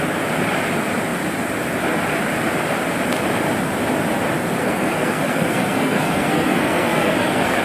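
Peacock in Season ground fountain firework burning, its jets of sparks giving a steady hissing rush.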